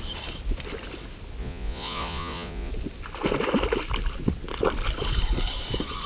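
A hooked pike thrashing and splashing at the surface beside a small boat, against a low wind and water rumble, with one sharp tap near the end.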